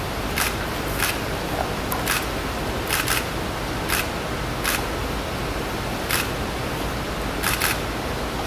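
Steady low room hum with about ten light, sharp clicks and rustles at irregular moments, from the dancer's fringed regalia and body moving as he kneels and lifts the wolf pelt.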